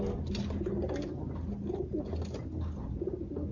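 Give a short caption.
Feral pigeons pecking seed off a window ledge, heard through the window glass: many quick beak taps.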